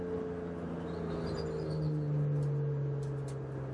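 BMW M4 GT4 race car's twin-turbo inline-six heard from inside the cockpit, running steadily in third gear as the car slows, its pitch sinking slowly.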